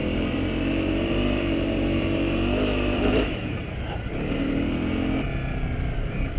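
Honda CRF250 Rally's single-cylinder four-stroke engine pulling through soft sand at steady revs for about three and a half seconds. Then comes a brief rise in revs, and the engine settles lower and quieter before the throttle eases off near the end.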